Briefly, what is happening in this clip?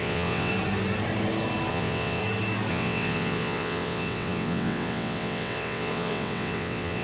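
Sebo X4 upright vacuum running steadily on carpet.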